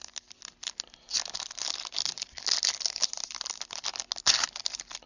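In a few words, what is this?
card pack wrapper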